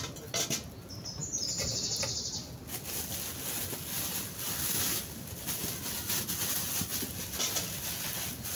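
Thin plastic carrier bag rustling and crackling as it is handled and opened, after two knocks as a metal saucepan is set down on the ground. A bird trills briefly about one and a half seconds in.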